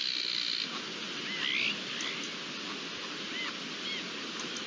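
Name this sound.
bird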